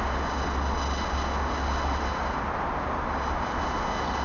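Radio-frequency interference picked up by a Tascam DR-05X handheld recorder: a steady low hum with a row of faint, thin high-pitched tones above it, over a wash of city traffic noise.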